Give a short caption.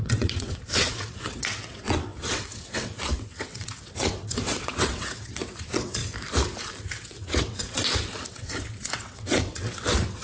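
Glossy slime mixed with clay and glitter being kneaded, folded and pressed by hand, giving a continuous run of irregular crackles, clicks and small pops as trapped air breaks in the slime.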